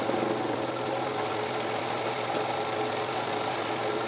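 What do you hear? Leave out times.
20U industrial zig-zag sewing machine running fast, stitching a satin-stitch appliqué edge.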